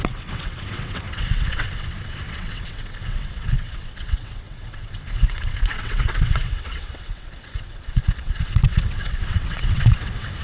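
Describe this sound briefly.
A YT Tues downhill mountain bike at speed on a dirt trail: tyres rolling over dirt and rocks, the bike rattling, and frequent sharp knocks as it hits roots and bumps. Wind rumbles on the microphone under it all.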